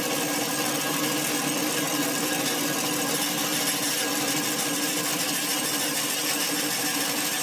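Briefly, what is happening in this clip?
Bandsaw running with a steady hum while its blade cuts a thin strip of wood along a curved paper template.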